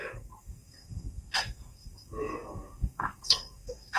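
A few faint, sharp metal clicks and taps as a Blue Point valve spring compressor is worked on a BMW R80 cylinder head to release the valve springs, with soft breathing near the start and around the middle.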